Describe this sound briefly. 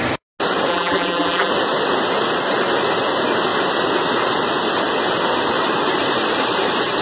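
Floodwater rushing through a street: a steady, even noise of fast-moving water.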